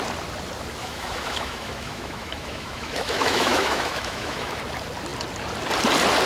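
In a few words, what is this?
waves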